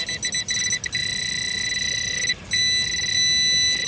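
Handheld metal-detecting pinpointer sounding a steady, high alert tone, with a few brief flickers near the start and a short break about two and a half seconds in. The tone signals metal in the dug hole.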